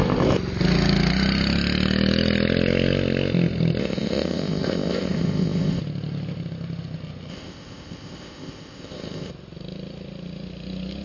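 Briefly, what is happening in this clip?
Small kids' dirt bike engines.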